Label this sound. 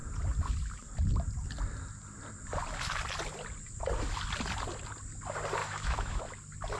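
wading footsteps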